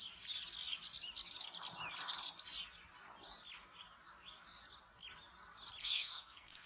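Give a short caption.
Zitting cisticola singing.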